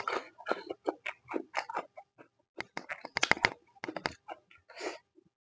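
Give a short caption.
Close-up chewing with crisp, wet crunches of fresh cucumber slice, in irregular bursts of small clicks and crackles.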